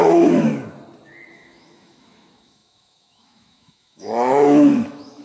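Bengal tiger roaring twice, each roar about a second long and falling in pitch.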